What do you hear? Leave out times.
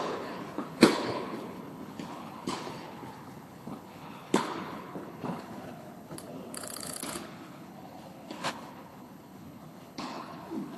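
Tennis rally.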